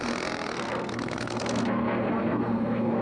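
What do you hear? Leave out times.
Clanford Clan 0.48 cc model diesel engine running on a test stand, swinging a 7x4 nylon propeller. It runs steadily and cleanly now that congealed castor oil has been cleared from its cylinder.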